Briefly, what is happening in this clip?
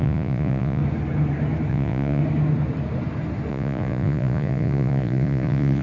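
Classic cars' engines running at low speed as the cars roll slowly past one after another.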